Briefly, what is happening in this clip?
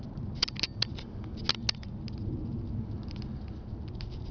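Crunching and snapping of dry grass and twigs underfoot, in scattered clusters of sharp crackles, over a steady low rumble.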